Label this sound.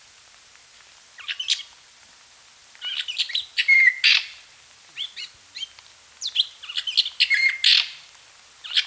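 fruit bat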